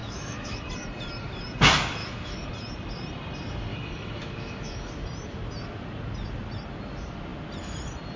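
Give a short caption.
High, thin chirps from Indian white-eyes at the nest, repeated throughout.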